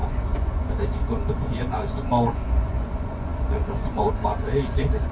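Steady low road-and-engine rumble inside the cabin of a moving vehicle, with people chatting in the background.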